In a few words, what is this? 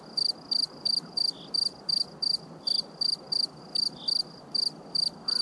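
cricket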